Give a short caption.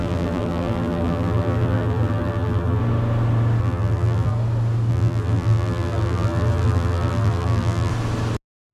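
Twin Suzuki outboard motors running steadily at speed, a constant low drone over the rush of the boat's wake.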